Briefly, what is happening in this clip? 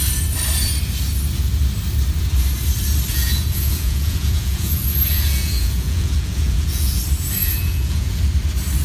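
Freight train of tank cars rolling past, a steady low rumble from wheels on rail.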